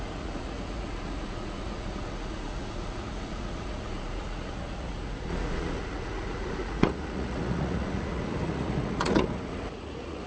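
Mazda 5 minivan's manual rear sliding door being worked: a sharp click about halfway through, a rolling, rising slide, then a loud clunk near the end as it latches, with a steady low hum underneath.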